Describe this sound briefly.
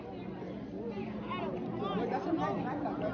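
Indistinct chatter of several teenagers' voices in a large hall, with no clear words.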